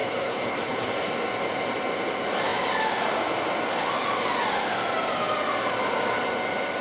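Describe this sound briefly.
Cincinnati Gilbert 5-inch CNC horizontal boring mill running, its boring spindle drawing back into the headstock: a steady mechanical hum and hiss with a motor whine that glides up and down in pitch a few times.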